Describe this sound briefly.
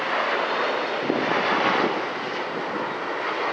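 Boeing 787 airliner's twin turbofan engines and airflow, a steady jet noise as it flies low on final approach with landing gear extended.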